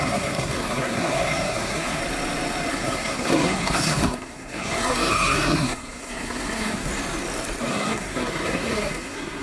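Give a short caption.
Electric drive of a radio-controlled Traxxas E-Maxx monster truck whining as it drives over grass, rising and falling in pitch with the throttle.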